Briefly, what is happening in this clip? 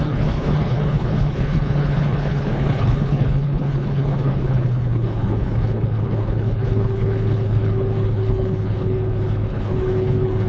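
Renault Clio RS IV's 1.6-litre turbocharged four-cylinder engine running on track under steady load, with tyre and wind noise.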